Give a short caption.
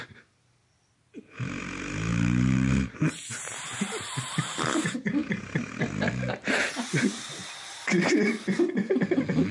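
A man snoring loudly in deep sleep.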